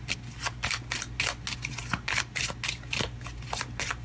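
A tarot deck being shuffled by hand: a quick, irregular run of card clicks and slaps, several a second.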